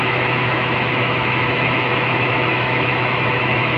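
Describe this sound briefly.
Steady hum and hiss of running machinery, such as the pumps and motors of a plant room, unchanging throughout.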